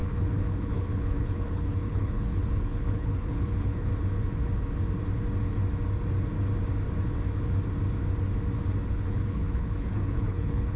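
Steady cabin drone of an Airbus A220 heard from a window seat. Its Pratt & Whitney PW1500G geared turbofans and the airflow give a deep, even rumble with a few steady hum tones over it.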